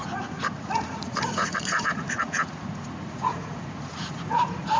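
Muscovy ducks crowding round to be fed, giving a few short, soft calls, while one pecks corn from a hand-held plastic cup: a quick run of sharp clicks from its bill striking the cup, loudest about two seconds in.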